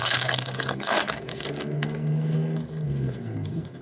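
A foil trading-card pack wrapper being torn open and crinkled by hand: two sharp rips, one at the start and one about a second in, then quieter crinkling.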